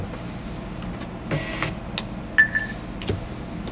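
Small label printer briefly running as it prints a label, about one and a half seconds in, followed about a second later by one short high beep, part of a repeating cycle as plant tags are scanned one after another. A few light clicks of tags being handled.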